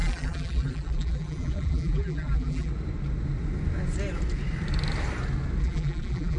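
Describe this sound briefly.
Steady low rumble of a car driving along a paved road, heard from inside the cabin, with a couple of swells of rushing noise from passing traffic.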